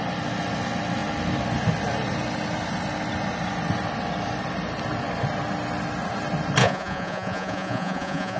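Compact excavator's diesel engine running steadily as it digs and loads a dump truck, with one sharp knock about six and a half seconds in.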